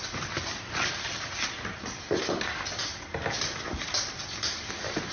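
Small bag and papers being handled: soft rustling with scattered light clicks and taps, as a sheet is pulled out of the bag.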